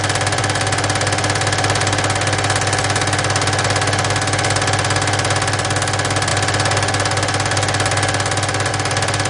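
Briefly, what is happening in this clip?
Cine film projector running: a steady mechanical whirr with a fast, even flutter over a low hum.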